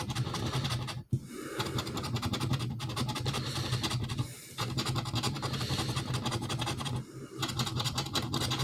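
Scratch-off lottery ticket being scraped with a small metal edge in quick, repeated strokes, with short pauses about one and a half, four and a half and seven and a half seconds in.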